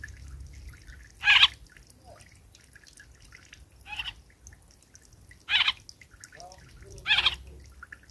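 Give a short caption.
Birds chirping: short single chirps, about twenty of them, at uneven intervals.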